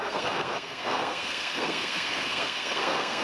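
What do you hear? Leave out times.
Twin jet engines of an Airbus A320 running at taxi power as the airliner taxis in.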